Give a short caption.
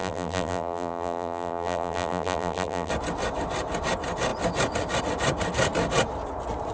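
Handsaw cutting through a wooden fence picket with steady back-and-forth strokes.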